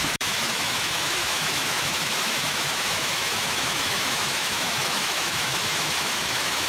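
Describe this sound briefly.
Steady rushing of a forest waterfall.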